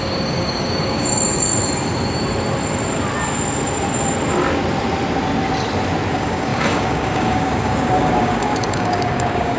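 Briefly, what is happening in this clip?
Airbus A320 passing overhead on a go-around.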